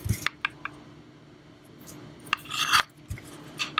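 Handling noise of a small box mod being moved on a surface: scattered light clicks and rubbing, with a louder scrape about three seconds in and a few more clicks near the end.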